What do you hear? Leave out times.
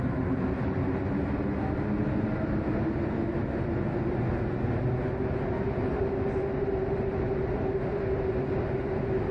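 Rubber-tyred Paris Métro train running through a tunnel.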